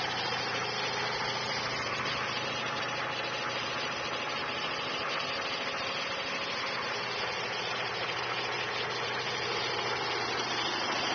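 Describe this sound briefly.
An engine running steadily at constant speed, with an even hum and hiss.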